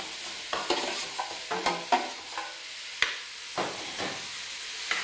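Chopped root vegetables sizzling as they brown in a steel pot, with onion and leek tipped in. A metal ladle scrapes and clinks against the pot again and again as the vegetables are stirred.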